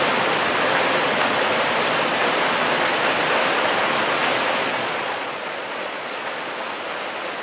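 Steady rushing background hiss with no distinct events, easing a little about five seconds in.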